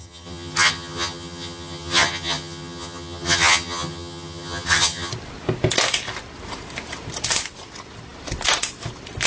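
Small ball of homemade borax slime squeezed and stretched by hand, letting out repeated sharp pops and clicks of trapped air, about one a second and sometimes two close together.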